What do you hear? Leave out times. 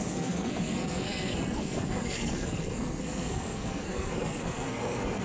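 Train running on the rails with a steady rumble.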